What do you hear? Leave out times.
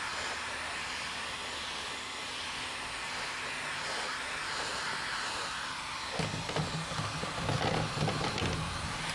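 Nitro RC buggy engine whining as the car runs laps at a distance, its pitch wavering up and down with the throttle.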